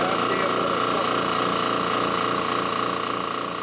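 Lawn tractor's engine running with a steady, rapid beat and a high steady whine, slowly growing quieter.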